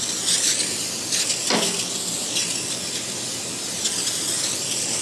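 Aerosol can of Radnor anti-spatter spray hissing as it is sprayed over a welding table, in short spurts at first and then steadily, with one sharp click a little under two seconds in. The hiss cuts off suddenly near the end.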